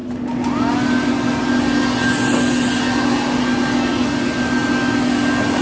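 Handheld electric hair dryer running with a steady whir, its pitch rising briefly as the motor comes up to speed about half a second in.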